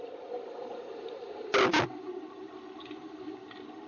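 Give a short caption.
Underwater recording of a scuba diver's bubbles being blown out.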